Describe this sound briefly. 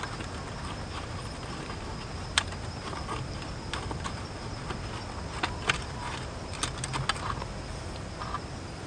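A steady, high-pitched insect trill runs through, with a scattering of sharp clicks and ticks on top of it.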